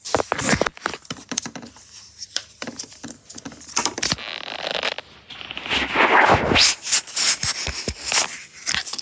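Handling noise: toys and other objects being picked up, moved and scraped on a desk, with many sharp clicks and knocks starting about half a second in and a louder stretch of scraping a little past the middle.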